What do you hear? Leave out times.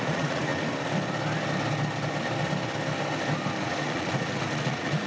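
2004 Johnson 30 hp two-stroke outboard engine running steadily, just started from cold.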